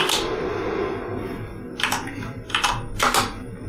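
A few scattered computer keyboard keystrokes, faint and spaced apart, over quiet room tone.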